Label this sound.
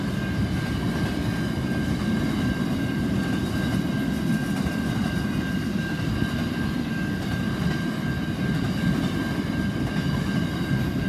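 freight train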